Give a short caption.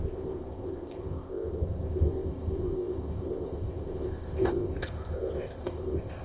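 Crickets chirring in a steady, high, unbroken drone.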